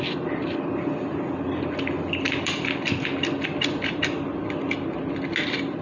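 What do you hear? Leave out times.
Grooming brush drawn through a chow chow's thick coat in short scratchy strokes.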